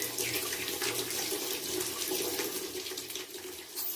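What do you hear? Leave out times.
Water running steadily from a tap.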